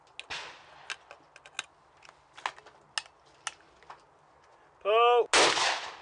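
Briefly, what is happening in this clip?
Side-by-side hammer shotgun fired at clays in two pairs.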